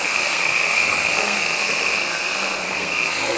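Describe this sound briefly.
Several electric radio-controlled mini racing cars running laps on a carpet track: a steady high-pitched whine of motors and gears over an even hiss.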